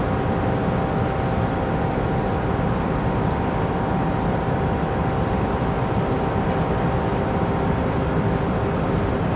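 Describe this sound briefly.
Steady machinery drone of a large ro-ro car carrier under way: several unchanging hums over a low rumble.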